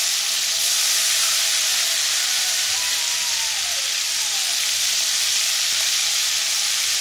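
Marinated chicken kabab pieces deep-frying in hot oil in a metal kadai, a steady sizzle.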